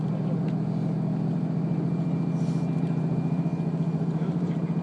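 KiHa 54 diesel railcar heard from inside the cabin while under way: the underfloor diesel engine runs with a steady drone and a fast even pulsing.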